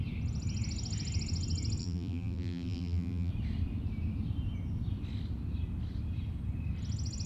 Soundscapes > Nature
Chipping Sparrow breezy Sunday 5 18 2025 MKH8070
The pleasant trilling of the pretty Chipping Sparrow ( Spizella-passerina) recorded on Sunday May 18, 2025 in a small town in Illinois. I've always enjoyed hearing the trill of this pretty bird. Since they are migratory, they are not around in Illinois during winter, so it is very good to be hearing them once again. I've always thought the gentle trilling of the Chipping Sparrows sounds a bit like a high-pitched sewing machine. Equipment- Sound Devices MixPre 3 ii Microphone- Sennheiser MKH 8070